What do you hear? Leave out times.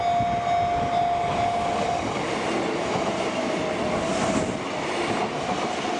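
Japanese level-crossing alarm bell ringing steadily as a Kintetsu Minami Osaka Line train runs past.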